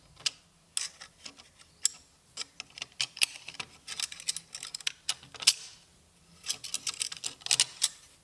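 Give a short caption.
Small metal parts of an antique padlock's lever mechanism clicking and tapping as they are handled and fitted.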